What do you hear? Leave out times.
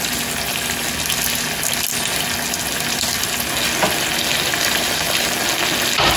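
Tomato meat sauce sizzling in a frying pan as spaghetti is tossed and stirred through it with tongs and a wooden spatula.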